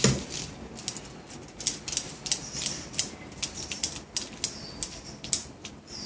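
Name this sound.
shears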